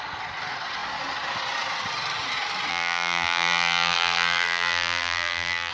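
Small electric motor and gears of a battery-powered toy train whirring steadily as it runs on its plastic track, growing louder around the middle as it passes close.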